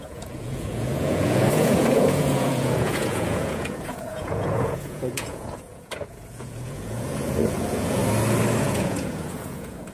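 Mahindra Scorpio engine revving hard as the SUV churns through loose dirt, rising and falling in pitch twice: once about one and a half seconds in and again near the end. A few sharp knocks come between the two revs.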